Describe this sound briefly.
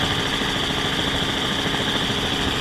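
Steady rotor and engine noise heard from aboard a hovering rotorcraft.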